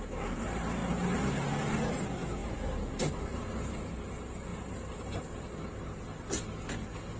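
City bus engine running, heard from inside the passenger cabin as a steady low rumble that swells for a couple of seconds near the start. Sharp knocks or rattles from the bus body come about three seconds in and twice near the end.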